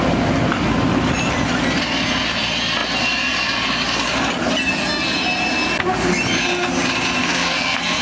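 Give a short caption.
Demolition work: a machine's engine running steadily under continuous scraping and clattering of rubble and metal, with high metallic squeals now and then.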